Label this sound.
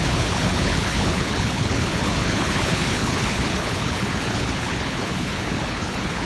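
ocean waves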